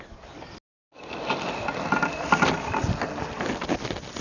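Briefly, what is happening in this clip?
Flymo 1200R robotic lawnmower running as it climbs a grass slope on wheels fitted with screws for grip, with many small clicks and rattles.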